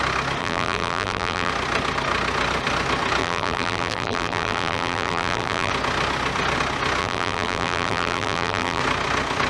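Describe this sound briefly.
Tractor engine idling steadily.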